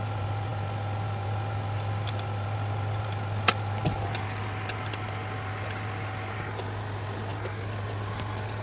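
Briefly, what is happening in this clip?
Steady electric hum with a higher motor whine from bench equipment, with scattered light clicks of metal tools on the circuit board.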